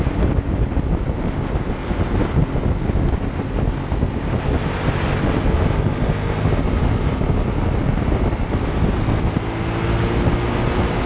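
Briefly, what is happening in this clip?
Ducati Monster 821's L-twin engine running at road speed under a heavy rush of wind and road noise.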